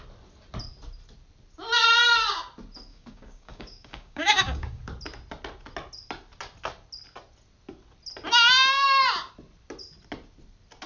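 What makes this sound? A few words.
goat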